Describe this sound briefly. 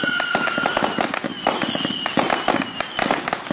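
Fireworks cakes and shells firing in a dense finale barrage: a continuous mass of rapid bangs and crackling.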